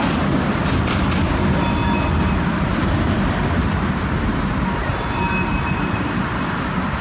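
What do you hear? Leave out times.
Freight train passing close below.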